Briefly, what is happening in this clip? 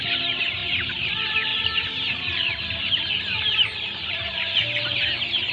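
A flock of young chickens clucking and calling as they crowd round to be fed, over a dense, continuous high chorus of rapid peeping.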